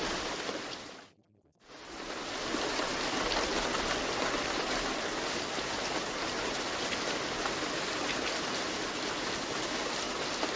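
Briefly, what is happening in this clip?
Steady rain sound, an even hiss of falling rain.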